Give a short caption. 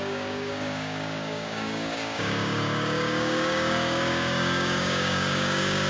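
2016 Camaro SS 6.2-litre V8 revving hard under load on a chassis dyno through a 3-inch cat-back exhaust with an X-pipe and straight-through MWA mufflers.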